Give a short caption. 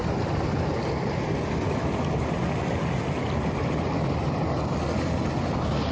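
Steady rush of floodwater pouring over a beaver dam, with a few faint knocks now and then.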